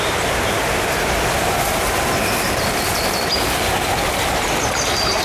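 Small woodland stream running over stones, a steady babbling wash of water, with a few faint high bird chirps in the second half.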